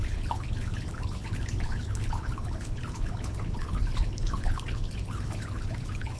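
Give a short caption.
Thick strawberry sauce being stirred with a wooden spoon in a stainless steel saucepan.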